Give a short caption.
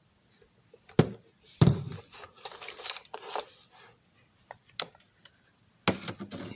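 An O gauge model passenger car body being handled and set down on a tabletop: a sharp knock.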